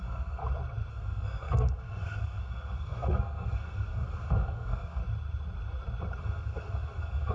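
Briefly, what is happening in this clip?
Water rushing along the hulls of a Tramp folding trimaran sailing fast, with wind buffeting the microphone.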